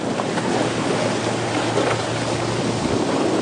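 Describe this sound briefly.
Wind buffeting the microphone over choppy open sea, with waves washing around the boat: a steady rushing noise.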